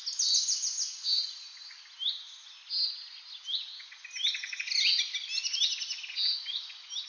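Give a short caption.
Birds chirping and singing: many short, high chirps and quick trills overlapping.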